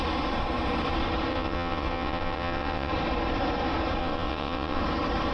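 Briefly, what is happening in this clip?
A Boeing 787-9's two Rolls-Royce Trent 1000 turbofans run at taxi power. The sound is a steady whine of many held tones over a low rumble.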